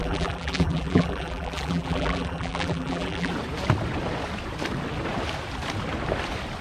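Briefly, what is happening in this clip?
Dragon boat paddles stroking and splashing through the water with the boat under way at hard effort, over a steady rush of water and wind on the microphone.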